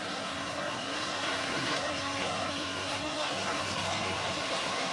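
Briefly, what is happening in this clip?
Skid-steer loader's diesel engine running hard while the machine is manoeuvred, its pitch shifting a few times.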